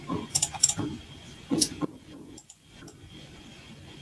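A handful of faint clicks from a computer mouse and keyboard in use, bunched in the first two seconds, then near silence.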